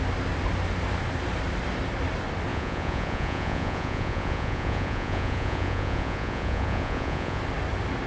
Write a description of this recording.
Near the train station, The train passes by, Zoom H2n MS+ XY